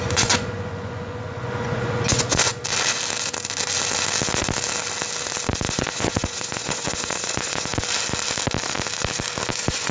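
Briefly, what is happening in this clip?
Stick welding arc from a 6013 electrode burning on steel: a steady crackling sizzle full of sharp pops.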